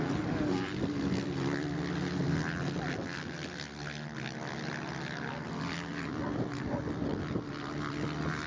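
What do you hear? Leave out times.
Several off-road motorcycles racing on a sand track, their engines running hard, the note rising and falling as the riders open and close the throttle.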